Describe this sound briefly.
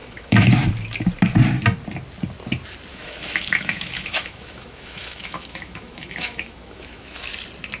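Salted, julienned golden zucchini squeezed hard by hand in a glass bowl.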